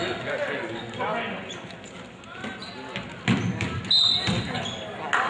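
Basketball game in a school gym: crowd voices with ball bounces on the hardwood and a sharp knock about three and a half seconds in. Just after it comes a short, loud referee's whistle blast, stopping play for a foul.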